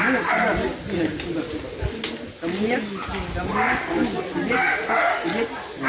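A dog vocalizing, with people talking in the background.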